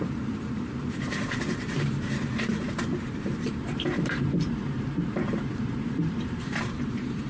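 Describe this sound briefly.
Sporadic light taps, clicks and rustles of hands handling a container as house crickets are tipped out for feeding frogs.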